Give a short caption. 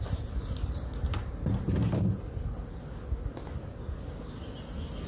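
Honeybees buzzing around the hive.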